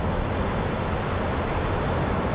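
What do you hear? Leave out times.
Steady wash of surf and wind, with wind buffeting the microphone.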